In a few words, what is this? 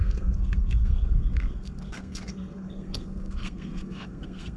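paper handling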